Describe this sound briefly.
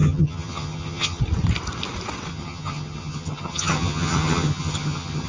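Close-miked eating of chicken curry and khichuri by hand: chewing and wet mouth sounds with small clicks, and a few louder low thuds.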